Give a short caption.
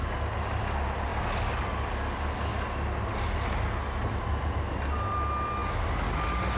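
Heavy land-clearing machinery working, a steady low engine rumble.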